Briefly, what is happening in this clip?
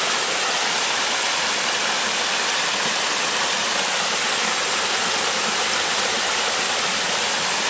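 Small five-tier waterfall, thin streams of water spilling down a stepped series of rock ledges, making a steady rushing splash that doesn't change.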